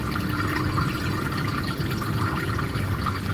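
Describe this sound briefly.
Shallow brook water trickling and splashing over stones in a small riffle, a steady unbroken flow.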